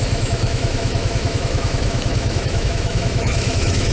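Wind buffeting the microphone of a rider on a Bee U1 electric scooter moving through traffic, a fluttering low rumble with road noise underneath.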